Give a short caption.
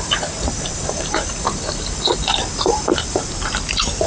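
Close-miked eating: a person chewing with soft wet mouth clicks.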